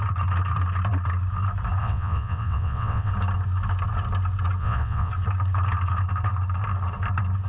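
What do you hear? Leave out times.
Underwater noise of a sea scallop dredge under tow, heard from a camera on the dredge frame: a loud, steady low drone with a fainter higher hum and light scattered clicks.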